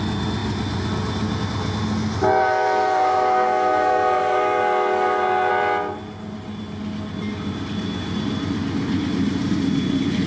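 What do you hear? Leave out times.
A diesel locomotive's K5LA five-chime air horn gives a short toot.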